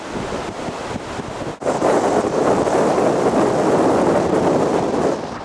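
Blizzard wind blowing hard across the microphone, a rushing that gets louder about one and a half seconds in and eases off shortly before the end.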